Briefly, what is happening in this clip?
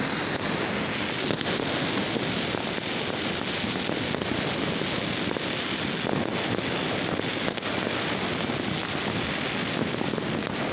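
New Year's Eve fireworks going off all over a city at once: a continuous dense wash of many distant bangs and crackles, with sharper single reports standing out now and then.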